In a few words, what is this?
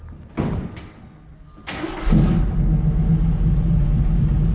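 jeep engine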